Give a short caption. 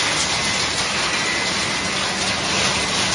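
Refrigerator crushing and sorting machinery running: a steady industrial din with crushed metal and plastic fragments rattling continuously through the equipment. A faint high whine comes and goes over a low motor hum.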